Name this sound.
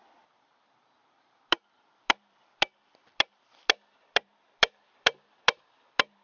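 machete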